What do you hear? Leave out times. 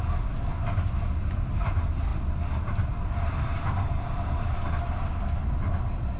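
AVG Stadtbahn tram-train running along the track, heard from the driver's cab: a steady rumble of wheels on rail with a steady tone under it and scattered clicks from the rails.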